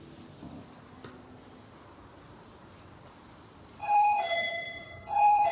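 Doorbell chime ringing its two-note ding-dong, a higher note then a lower one, twice in a row starting about four seconds in, the notes left ringing. A few faint clicks come before it.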